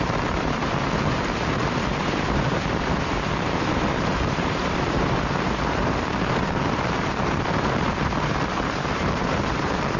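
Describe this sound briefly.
Heavy rain pouring steadily: an even, dense hiss that does not let up.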